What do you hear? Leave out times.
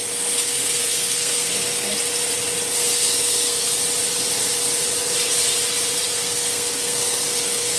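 Slices of king fish sizzling in hot oil in a frying pan.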